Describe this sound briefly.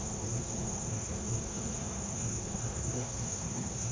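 Steady, continuous high-pitched drone of an insect chorus, over a low steady rumble.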